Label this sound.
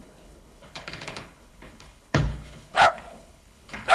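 banging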